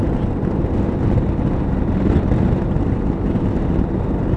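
Motorcycle cruising at about 80 km/h: a steady engine drone under a constant rush of wind and road noise.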